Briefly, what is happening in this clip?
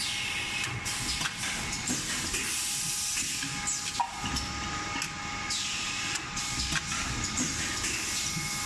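Automatic three-cavity PET stretch blow moulding machine running.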